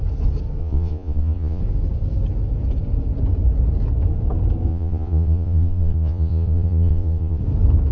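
Steady low rumble of a road vehicle on the move, heard from inside its cabin: engine and road noise, with a faint whine that rises and falls in pitch.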